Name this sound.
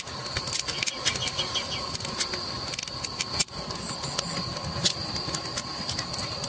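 cassava roots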